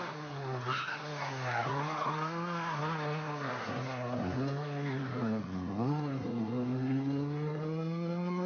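Peugeot 205 rally car's engine revving hard through a tight corner, the revs falling and rising several times as it brakes and slides, with tyres skidding on the gravel-strewn road. Near the end the revs climb steadily as it accelerates away.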